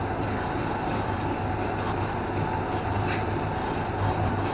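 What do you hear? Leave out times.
Fire pumper truck's engine and road noise as it drives, a steady low hum with no siren.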